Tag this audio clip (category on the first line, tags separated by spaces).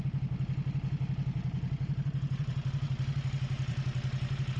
Sound effects > Other mechanisms, engines, machines
Ducati Supersport